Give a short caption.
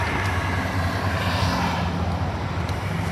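Car engine running with a steady low hum, heard from inside the cabin.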